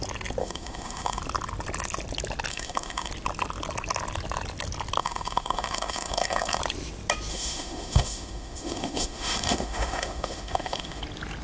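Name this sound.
water pouring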